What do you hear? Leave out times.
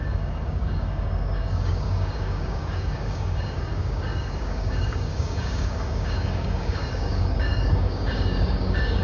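A GO Transit train pulling into the station, its diesel locomotive's engine rumble growing steadily louder as it approaches and passes.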